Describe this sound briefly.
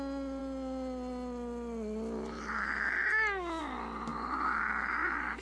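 Domestic cat yowling in long drawn-out calls, one after another; some slide down in pitch and one rises and falls.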